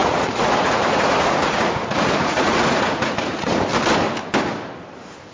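Fireworks and firecrackers going off in a dense, rapid crackle of bangs that dies down about four and a half seconds in.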